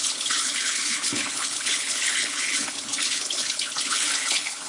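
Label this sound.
water tap, knife chopping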